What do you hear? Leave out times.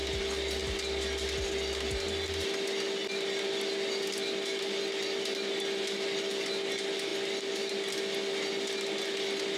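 Small drum coffee roaster running with a steady hum from its drum motor and fan, scattered with sharp pops from the beans in first crack.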